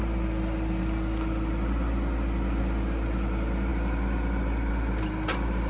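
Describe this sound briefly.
Bobcat E10 mini excavator's small diesel engine running steadily.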